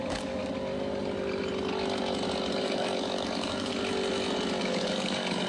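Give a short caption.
Stihl chainsaw running at a steady engine speed.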